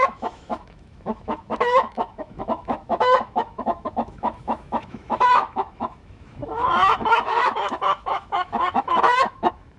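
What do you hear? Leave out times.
Several hens cackling loudly in long bouts of rapid, repeated clucks with brief pauses between bouts. This is the noisy cackling that non-laying hens keep up while another hen of the flock is laying.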